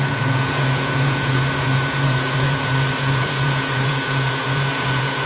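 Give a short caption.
Creality Ender 3 V2 3D printer running a print: a low, rapidly pulsing motor hum as the print head moves, over a steady fan hiss and a thin high whine.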